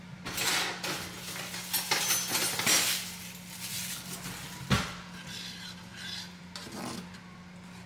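Utensils rattling as a kitchen drawer is rummaged through, then a single sharp knock about five seconds in. A steady low hum runs underneath.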